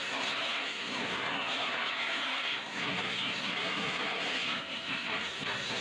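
Hose-type pet blow dryer running, a steady rushing hiss of air from its nozzle that swells and dips as the nozzle is moved over a wet dog's coat.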